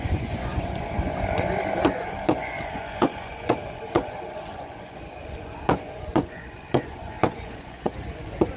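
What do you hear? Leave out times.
Heavy curved cleaver chopping through mackerel tuna into a thick wooden cutting plank.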